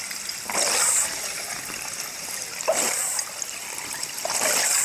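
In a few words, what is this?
scuba regulator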